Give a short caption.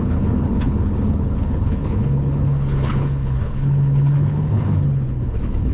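Rally car's engine heard from inside the cabin while driving a gravel stage, over a steady rumble of tyres on gravel. The engine note holds steady for long stretches.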